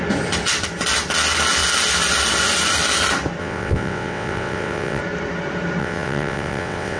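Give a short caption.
MIG welder arc on thin sheet steel: a few short stuttering starts.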